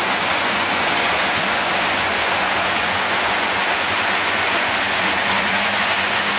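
A steady, even hiss with no separate knocks or clicks, with a faint low hum coming in about five seconds in.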